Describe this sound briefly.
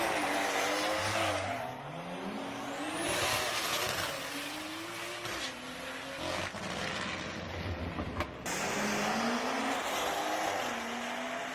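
BMW M4 engine at full throttle on a drag run, revving up through the gears: the pitch climbs and drops back at each shift, several times over. The sound is loud, and the owner-side guess is a single-turbo setup.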